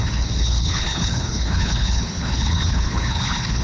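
Steady high-pitched chorus of insects, pulsing slightly in strength, with a low rumble underneath.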